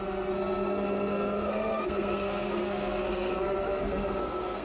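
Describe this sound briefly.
Electric power tool spinning a foam polishing pad against a plastic boat portlight, a steady motor whine heard from inside the cabin.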